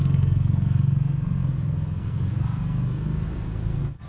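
A motor scooter's engine running close by as it passes, loudest at the start and fading over the next few seconds, with a brief drop-out about four seconds in.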